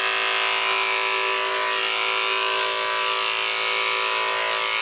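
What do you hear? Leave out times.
Corded electric dog-grooming clipper running with a steady buzzing hum as it shaves through a small dog's coat.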